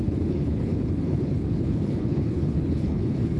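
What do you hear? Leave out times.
Airbus A320's jet engines at takeoff thrust, heard inside the cabin during the takeoff roll: a loud, steady, deep rumble that holds level throughout.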